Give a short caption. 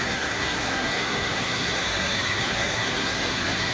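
A small diesel locomotive idling steadily at a standstill, with a thin high steady whine and fast regular ticking above the engine sound.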